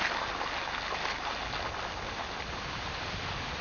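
Steady splashing of a fountain's water jets.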